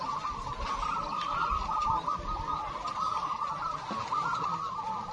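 A chorus of many caged zebra doves (perkutut) cooing at once, their short rolling coos overlapping into a continuous chatter of notes.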